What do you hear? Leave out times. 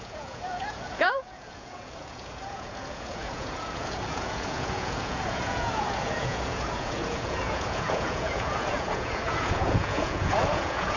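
Running and splashing water from a water-park play structure and slide, building steadily louder, with faint distant children's voices over it.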